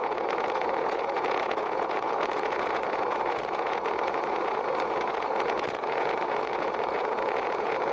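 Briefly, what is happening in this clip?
Steady rushing noise of travel at speed: wind and road noise on the microphone, unbroken and even.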